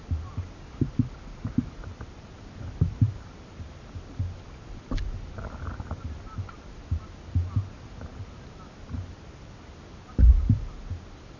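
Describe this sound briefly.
Water slapping and knocking against the hull of an inflatable stand-up paddleboard, picked up through a camera mounted on the board: irregular low thuds, with a few sharper knocks.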